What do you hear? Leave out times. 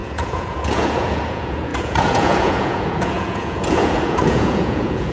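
Badminton rackets striking the shuttlecock in a doubles rally: a string of sharp, irregularly spaced hits over a steady background murmur.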